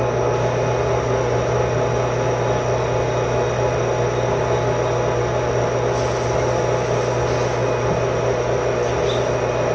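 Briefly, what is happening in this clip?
Steady electrical hum inside a JR West 105 series electric train standing at a platform, its traction motors silent while the train is stopped. The hum holds one level throughout.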